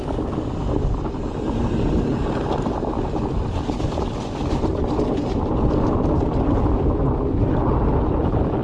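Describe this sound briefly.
Fat-tyre mountain bike rolling fast down a dirt trail covered in dry leaves: continuous tyre rumble and trail rattle.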